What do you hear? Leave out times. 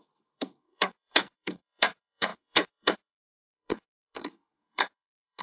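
Small magnetic balls clicking as rings of them snap onto a growing column.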